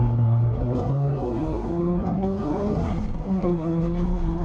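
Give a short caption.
VW Lupo GTI Cup car's 1.6-litre four-cylinder engine heard from inside the cabin at racing speed, held high in the revs with road and wind noise.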